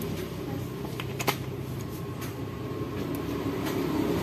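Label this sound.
motor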